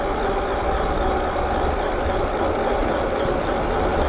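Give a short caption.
Lyric Graffiti e-bike riding along a paved street: steady wind and road rush with a low rumble and a faint steady hum.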